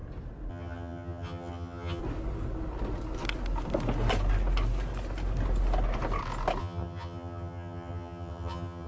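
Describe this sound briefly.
Road and engine noise inside a moving car's cabin, in several short stretches that change abruptly.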